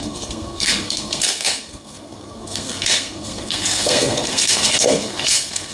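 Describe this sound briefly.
Steel wood-carving chisels clinking and clattering against one another as a bundle of them is handled, separated and laid down, in quick irregular clinks with short pauses between handfuls.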